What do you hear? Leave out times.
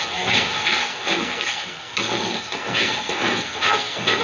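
Sliced onions sizzling in hot oil in a wok, stirred with a metal spatula that scrapes and clicks against the pan.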